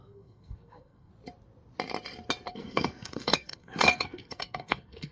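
Metal tools clinking and clattering: screwdrivers knocked and scraped against a motorcycle brake caliper as they are wedged in to block its pistons. It starts about one and a half seconds in as a quick, irregular run of sharp metallic clinks.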